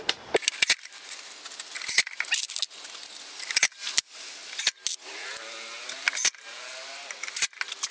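A DeWalt cordless drill driving screws into plywood, its motor whirring in short runs and rising in pitch as it spins up, between sharp clicks and rattles of screws being picked from a plastic box.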